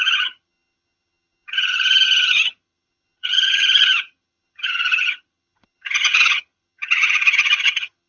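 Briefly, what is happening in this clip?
Weasel calling.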